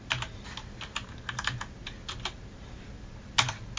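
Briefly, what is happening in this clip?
Computer keyboard keystrokes while pasting and editing lines of a config file: irregular sharp key clicks in short clusters of two to five.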